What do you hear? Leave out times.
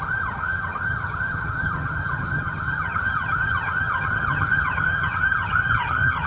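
Ambulance siren: a few short steady tones.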